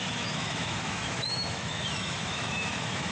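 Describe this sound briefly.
Stop-and-go urban traffic jam: motorbike and car engines running steadily, with short horn toots scattered throughout.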